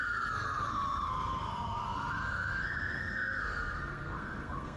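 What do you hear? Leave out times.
Several emergency-vehicle sirens wailing at once, their rising-and-falling sweeps overlapping out of step, over a low rumble.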